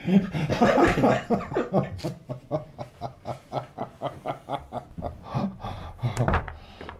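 A man's long, rhythmic chuckling laugh, short breathy 'heh' pulses about three a second, loudest about half a second in and tailing off later. A single thump about six and a half seconds in.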